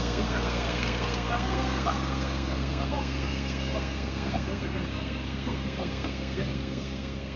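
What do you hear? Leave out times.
Ride-on lawn mower engine running steadily as the mower drives across the pitch, a continuous low hum.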